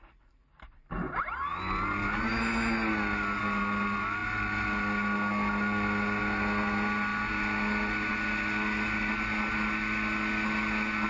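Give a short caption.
An Art Tech Diamond 2500 RC glider's electric motor and propeller, heard from on board: a few knocks.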